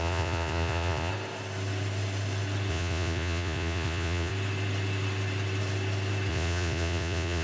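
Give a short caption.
Boxford lathe running steadily while turning down the threaded end of a bolt, a steady machine hum with the tool cutting.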